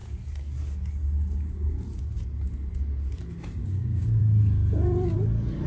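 A low, steady rumble that gets louder about three and a half seconds in, with a cat's short meow about four and a half seconds in.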